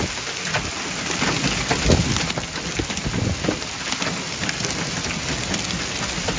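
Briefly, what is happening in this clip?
Heavy, wind-driven rain and hail of a severe thunderstorm: a steady hiss of downpour on pavement, with many sharp clicks of hailstones striking.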